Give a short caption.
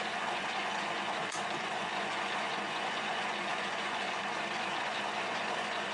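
1966 Colchester Bantam lathe running with a steady gear whine.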